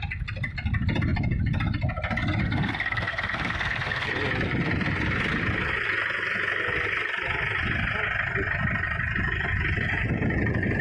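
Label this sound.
tractor engine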